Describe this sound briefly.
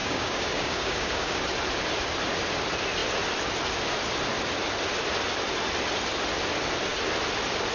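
Steady rain falling, an even hiss that holds the same level throughout.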